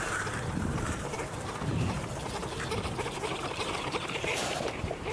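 Domestic ducks (Rouen Clair and Orpington breeds) making faint, low calls.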